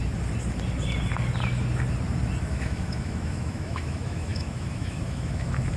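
Footsteps: scattered faint clicks over a low steady rumble, with a few short high chirps.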